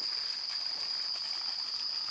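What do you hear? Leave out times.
Chorus of night insects: a steady, unbroken high-pitched drone.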